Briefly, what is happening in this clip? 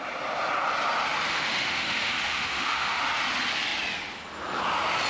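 TGV Duplex high-speed trains passing at speed.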